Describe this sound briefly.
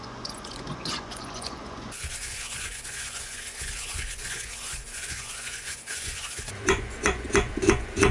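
Kitchen knife chopping fresh ginger on a wooden cutting board.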